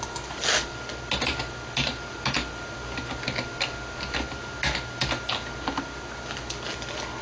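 Computer keyboard being typed on: an irregular run of keystrokes that stops about six seconds in.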